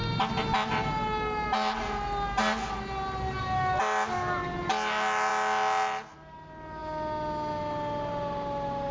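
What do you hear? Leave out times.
San Jose Fire Department engine passing on a code 3 run, its siren winding slowly down in a long falling wail.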